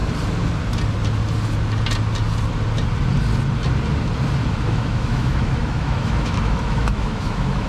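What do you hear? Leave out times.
Road traffic: vehicle engines running and passing close by in a steady drone whose pitch shifts as vehicles speed up, with scattered light clicks and taps over it.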